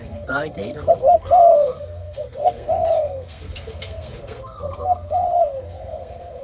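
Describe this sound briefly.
Spotted doves of a Malaysian cooing strain, several birds cooing over one another in short, low, repeated phrases.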